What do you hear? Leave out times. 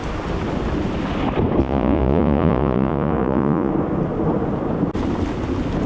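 Thunder rumbling low and steady over rain during a thunderstorm.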